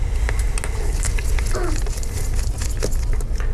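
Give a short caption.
Scattered light clicks and taps from gloved hands handling a screwdriver and an opened MacBook Pro's aluminium chassis, over a steady low hum.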